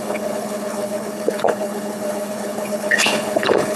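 Two people drinking from glasses: faint gulps and swallows over a steady low room hum, with a few light clicks near the end.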